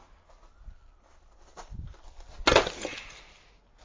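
A large slab of ice dropped onto a concrete path, shattering with one loud crash about two and a half seconds in, followed by a brief scatter of breaking shards.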